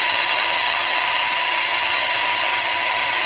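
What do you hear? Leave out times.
Ilyushin Il-62's four rear-mounted jet engines running at taxi power, a steady high whine over a dense rumble.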